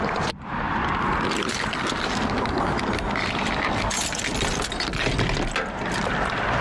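Keys jangling on their ring against a locked truck cap's rear door, with rapid metal clicks and rattles as the door's T-handle latch is gripped and the door pulled back, over a steady rushing noise.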